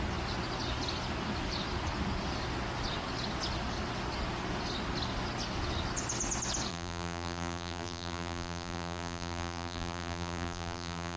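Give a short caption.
Outdoor ambience.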